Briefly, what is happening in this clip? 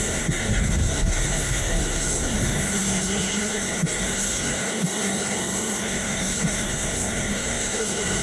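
Air spray gun hissing as it sprays white direct-gloss paint onto a car bumper.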